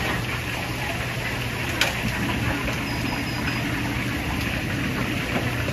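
Steady rushing hiss of a street-food stall at work, over a low steady hum, with a couple of sharp clicks near the start and about one and a half seconds in.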